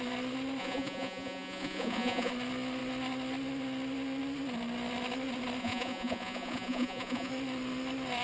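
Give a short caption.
Rally car's Honda S2000 four-cylinder engine heard from inside the cockpit, running loud and near the top of its revs on a gravel stage.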